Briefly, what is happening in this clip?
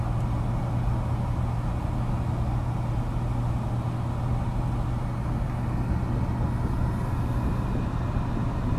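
Steady road noise inside a moving car's cabin at highway speed: a low drone from the tyres and engine, even throughout.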